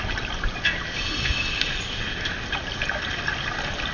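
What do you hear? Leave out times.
Underwater sound through an action camera's housing: a steady crackling hiss.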